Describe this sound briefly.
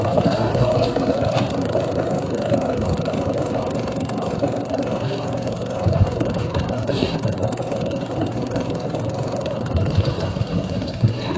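Steady running noise of a vehicle on the road that slowly eases off, with scattered light clicks and ticks.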